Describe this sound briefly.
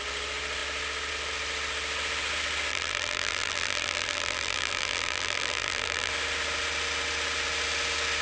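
SAME Laser 100 tractor's diesel engine working under load as it pulls a disc plough through the soil.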